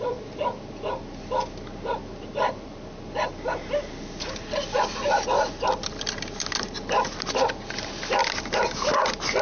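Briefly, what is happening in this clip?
Herding dogs barking repeatedly.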